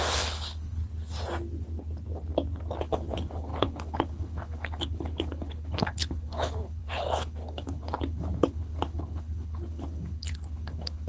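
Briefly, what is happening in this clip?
Close-miked eating of soft cream-filled bread.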